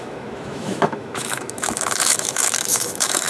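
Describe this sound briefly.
Foil trading-card pack torn open and crinkled by hand.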